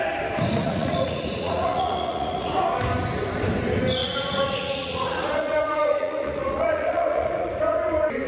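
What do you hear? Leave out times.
Basketballs bouncing on a gym's hardwood floor, with players' overlapping chatter echoing in the large hall.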